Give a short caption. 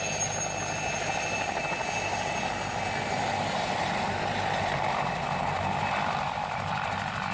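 Helicopter flying low and manoeuvring close by.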